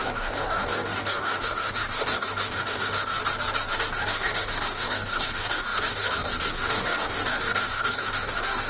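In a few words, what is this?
sandpaper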